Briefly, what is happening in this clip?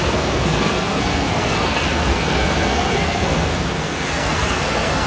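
Steady noise of an indoor waterpark: rushing water and echoing crowd din blended into one even wash, with no single sound standing out.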